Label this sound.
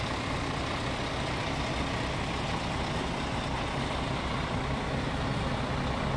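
truck engine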